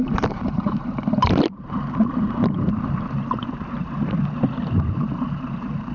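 Muffled underwater sound of water rushing and bubbling around a camera held below the surface, with scattered clicks and a short louder splash of bubbles about a second in.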